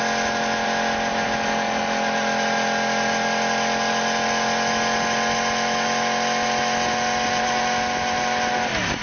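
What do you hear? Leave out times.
2015 Yamaha R1's crossplane inline-four engine running under way, picked up by a microphone mounted on the bike.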